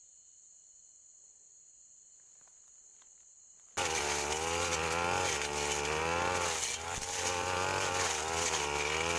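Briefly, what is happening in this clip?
A steady high insect chorus.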